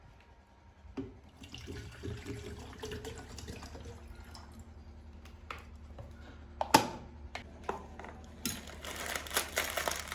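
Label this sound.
kettle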